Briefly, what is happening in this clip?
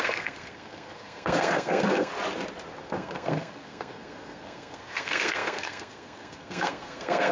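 Trowelfuls of loose potting soil scooped from a plastic wheelbarrow and poured into a plastic pot.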